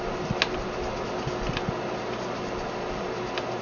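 Steady low background hum on a repair bench, with a faint steady tone and three faint clicks spread through it.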